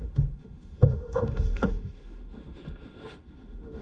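Steel chisels and punches of a jumbo punch and chisel set being handled in their roll-up pouch: several knocks as the tools are moved and set in their pockets, the loudest about a second in, with the pouch rustling in between.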